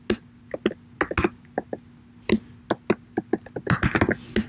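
Computer keyboard being typed on: irregular key clicks, a few at a time, coming thicker about four seconds in.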